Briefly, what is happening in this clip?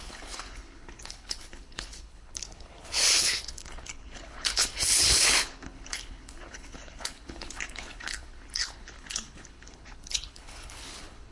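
Close-miked chewing of spaghetti, wet mouth sounds picked up on a binaural microphone right at the mouth. Several louder bites stand out now and then.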